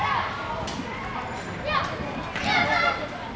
蕃薯村, Shueilin Township - Hamlet
Traditional New Year, The plaza in front of the temple, Very many children are playing games, Firecrackers, Motorcycle Sound, Zoom H6 M/S
Shuilin Township, 雲151鄉道, January 2014